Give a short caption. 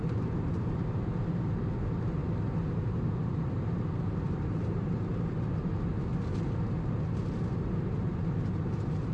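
Steady cabin noise inside an Airbus A319, heard from a window seat over the wing: the even rush of airflow and the jet engines during descent.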